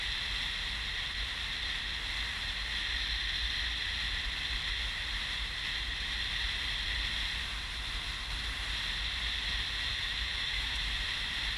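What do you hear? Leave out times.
Steady wind rush on the microphone and road noise from a touring motorcycle at cruising speed, with a low rumble underneath and no clear change in engine pitch.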